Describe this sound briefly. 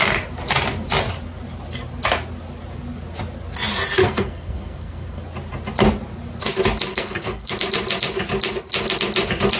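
1941 Royal Companion portable typewriter: paper being fed in and rolled around the platen.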